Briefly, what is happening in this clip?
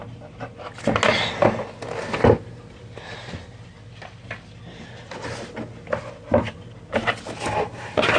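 Cardboard packaging being handled as a wall clock is lifted out of its box.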